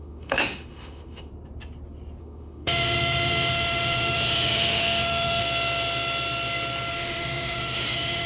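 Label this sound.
table saw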